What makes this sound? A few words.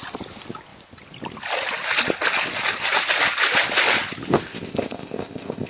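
sand scoop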